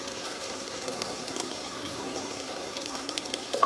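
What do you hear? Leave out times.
Cannular Duofiller can filler test-run with water after reassembly: water pours steadily from its two fill tubes into a bucket over a steady hum. A few sharp clicks.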